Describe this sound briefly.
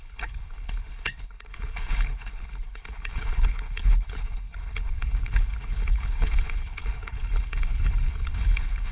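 Mountain bike descending a rough dirt trail at speed: constant irregular rattling and clattering of the bike over roots and bumps, tyres running on dirt, with a steady wind rumble on the microphone.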